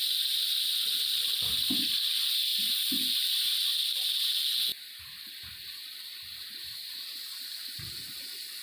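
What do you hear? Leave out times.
A run of knocks and clatter against a metal pot.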